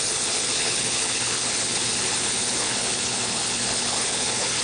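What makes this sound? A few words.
running tap water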